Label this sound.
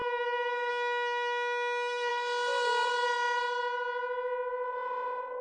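ensemble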